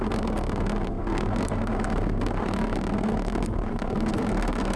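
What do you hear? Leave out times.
Loud, steady wind buffeting the microphone of an action camera mounted on a bicycle descending at about 19 mph, mixed with tyre and road rumble, with a steady low hum running underneath.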